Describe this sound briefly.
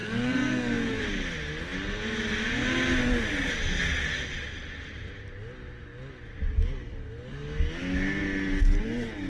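Ski-Doo MXZ TNT 850 snowmobile's two-stroke twin engine revving up and easing off in three long surges, with a rushing hiss as it runs through deep snow.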